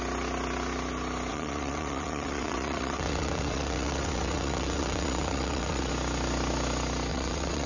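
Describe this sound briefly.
Gas engine of a portable band sawmill running steadily as the band blade saws through a log.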